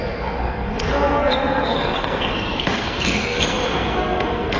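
Badminton doubles rally: sharp racket-on-shuttlecock hits several times, with sneakers squeaking on the wooden court floor.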